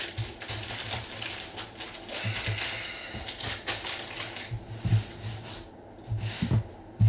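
Foil-wrapped trading card packs crinkling as gloved hands handle and shuffle them, with a few soft thumps near the end as the packs are set down in a stack.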